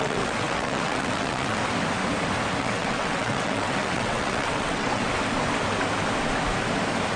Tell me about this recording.
Sous le Pont Noir, pont ferroviaire qui enjambe le Sierroz au débit très moyen en cette saison.